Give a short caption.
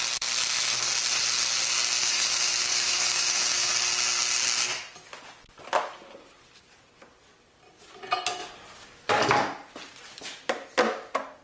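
Tools and steel parts clinking on a steel workbench.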